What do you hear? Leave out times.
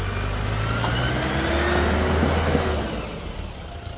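Off-road 4x4 engines revving up and easing off again and again as the vehicles crawl one after another over rough dirt ground, the pitch rising and falling in long glides.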